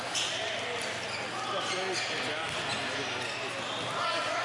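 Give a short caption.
Futsal ball being kicked and bouncing on a hardwood sports-hall floor, short sharp knocks scattered through a steady hubbub of players' and spectators' voices echoing in the hall.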